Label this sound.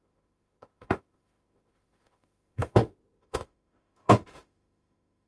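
cardboard box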